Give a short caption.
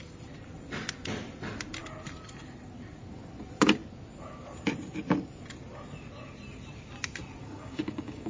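Hands handling a plastic pen-type brake fluid tester and the brake fluid reservoir cap: scattered light clicks and taps at irregular intervals.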